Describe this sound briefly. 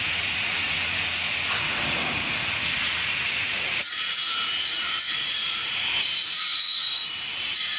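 Corner cleaner of an URBAN welding and corner cleaning line machining the welded corner of a PVC window frame.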